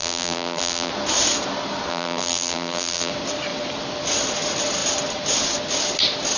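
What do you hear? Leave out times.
Micro hobby servo motors whirring as a servo tester drives them.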